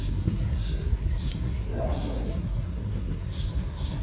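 Small birds chirping over and over, a short high chirp every half second or so, over a low steady rumble. About two seconds in, a brief wavering pitched sound rises and falls.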